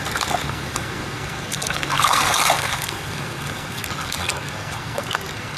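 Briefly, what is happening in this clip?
Monkeys splashing and sloshing as they wrestle and swim in shallow pond water, in several short bursts.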